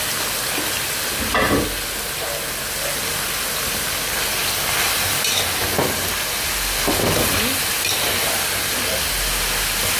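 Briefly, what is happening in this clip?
Vegetables sizzling steadily in a metal pot on the stove while a metal spoon stirs shredded cabbage and carrots, scraping and knocking against the pot at irregular moments.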